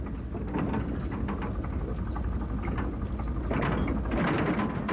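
Location sound of a narrow-gauge railway carriage being pushed by hand along the track: a steady low rumble with scattered knocks and clatter, and a louder burst of noise about four seconds in.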